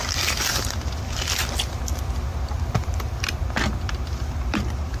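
Small plastic zip-lock baggies of diamond-painting drills handled in the fingers: faint crinkling and light scattered clicks, with one sharper click near the end, over a steady low hum.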